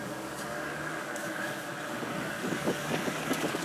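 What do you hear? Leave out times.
Off-road vehicle engine running under load over a rough dirt track, its note rising and falling as the driver works the throttle. Wind rushes across the open top, with an occasional knock from the vehicle.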